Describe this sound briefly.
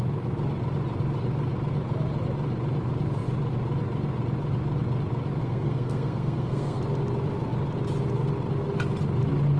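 Nissan Diesel KL-UA452MAN city bus's diesel engine.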